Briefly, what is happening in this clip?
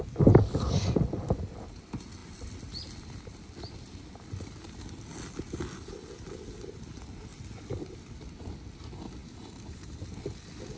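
Wood campfire burning, with scattered crackles and small pops over a steady low rush.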